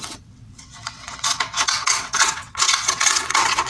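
Plastic wrapping crinkling and crackling in quick, dense rustles as it is handled, starting about one and a half seconds in after a brief lull.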